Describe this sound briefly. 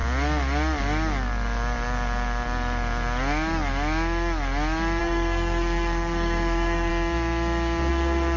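OS Max 2.5 cc (.15 LA) two-stroke glow engine, just started with an electric starter, running fast with its propeller spinning.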